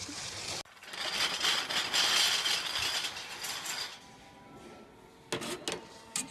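Bottle-return (reverse vending) machine taking a glass bottle: a loud rushing noise for about three seconds, then a faint steady motor whine, with a few sharp clunks near the end as the bottle goes into the intake.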